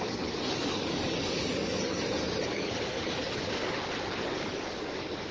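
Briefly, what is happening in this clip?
Freight train cars rolling past close by: a steady rolling rumble and rush of steel wheels on the rails as a string of autorack cars goes by.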